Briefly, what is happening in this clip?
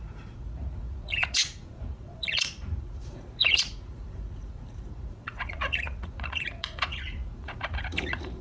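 Budgerigars chirping and warbling in bursts of chatter, broken by several short, sharp, loud calls.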